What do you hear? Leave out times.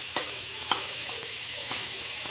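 Carrot slices sautéing in hot oil in a non-stick frying pan, a steady sizzle.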